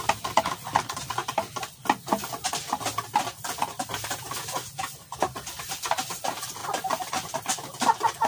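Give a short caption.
Hens clucking while they feed, with many small irregular taps of beaks pecking at feed in a wooden trough.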